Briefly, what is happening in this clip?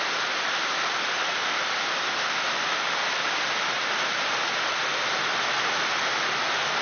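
Heavy rain pounding on a steel roof.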